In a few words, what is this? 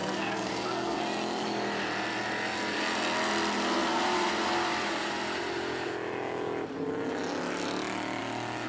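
race car engine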